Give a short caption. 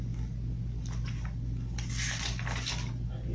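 Paper pages of a hardcover picture book rustling as they are handled and turned, over a steady low hum.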